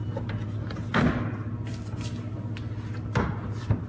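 Plastic cargo-area sill trim panel being pressed into place by hand, its clips popping into the body: a sharp snap about a second in and a second, smaller one a couple of seconds later.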